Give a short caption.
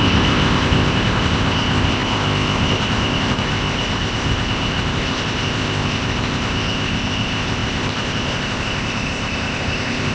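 Homemade wind machine of electric ducted fans running at high speed: a high, steady whine over loud rushing air, with the nylon jacket flapping in the blast.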